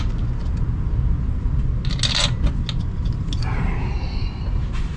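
A handful of light metal clicks and clinks with some rubbing, as mounting bolts are handled and started by hand into a DD15 engine's oil/coolant module. A cluster of clicks comes about two seconds in, all over a steady low rumble.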